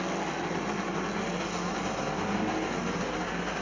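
Several pre-1975 banger-racing cars' engines running together at once, a loud, steady mixture of engine notes.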